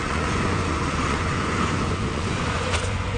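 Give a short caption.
Steady wind rumble on the microphone and tyre noise from a bicycle rolling along a paved path.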